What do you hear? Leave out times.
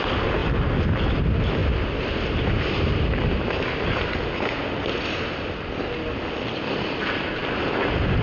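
Ice hockey skates scraping and carving on the ice, with air rushing over the helmet camera's microphone as the skater moves, and a few sharp clicks of sticks or puck.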